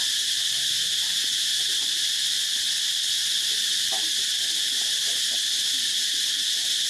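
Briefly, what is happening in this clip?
A steady, high-pitched chorus of insects droning without a break.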